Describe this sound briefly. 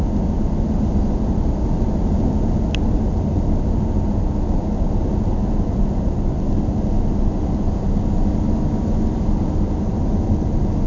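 Car driving at a steady speed, heard from inside the cabin: a continuous low engine and tyre rumble.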